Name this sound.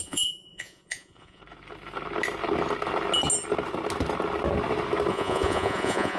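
container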